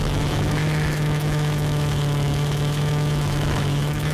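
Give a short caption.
Quadcopter's electric motors and propellers heard from its onboard camera: a steady buzzing hum that steps slightly in pitch a few times as the throttle changes.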